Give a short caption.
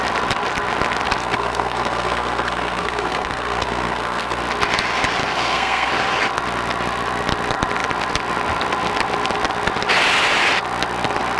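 Underwater dive-site sound: a dense, steady crackle of clicks over a steady low machine hum.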